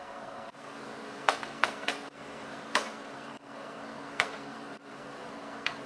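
Several sharp clicks and knocks as dishes, a pepper tin and a plastic jug are set down on a stainless-steel counter, over a steady background hum.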